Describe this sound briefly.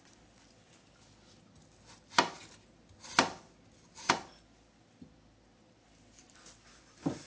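A santoku knife cutting through a green onion and striking a wooden cutting board. The cuts come as single sharp knocks and short clusters with quiet gaps between them.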